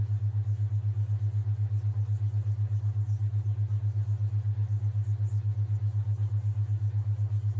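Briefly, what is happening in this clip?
Steady low theta-wave tone, a deep hum with a fast, even pulse.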